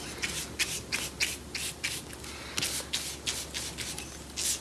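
Flat bristle paintbrush brushing wet black paint onto a sheet of paper in short strokes: faint, soft scratchy swishes, two or three a second.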